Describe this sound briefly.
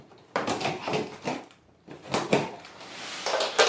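Cardboard guitar boxes being handled and unpacked: irregular scraping, rustling and knocking of cardboard as the inner box is pulled out of the outer shipping box.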